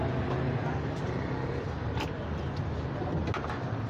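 Busy street-stall background: a steady low hum of traffic with voices in the background. A few sharp clicks and knocks come from the plate being handled on the steel counter, the loudest about three and a half seconds in.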